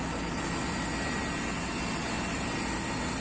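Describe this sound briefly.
Helicopter cabin noise in flight: engines and rotor running steadily, a loud even drone with a constant high whine over it.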